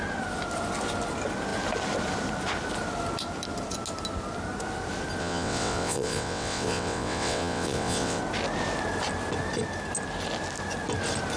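Line noise on a tapped overhead telephone line: a steady high whine that wavers slightly in pitch, with scattered sharp clicks and crackles.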